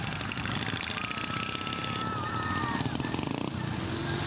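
Twin-cylinder flathead engines of racing lawnmowers running hard, with a fast, even pulsing exhaust note.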